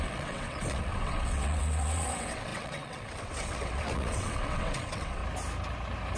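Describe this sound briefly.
Old Peterbilt garbage truck's diesel engine running and revving.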